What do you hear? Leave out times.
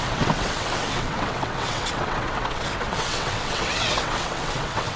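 Heavy rain falling: a steady hiss with many small drop ticks scattered through it.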